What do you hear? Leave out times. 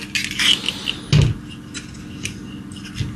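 Handling noise as a small circuit board is set into the spring-loaded jaws of a plastic PCB holder.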